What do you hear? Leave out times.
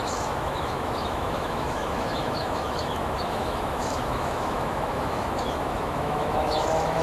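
Class 37 diesel-electric locomotive's English Electric engine running as the train moves off slowly.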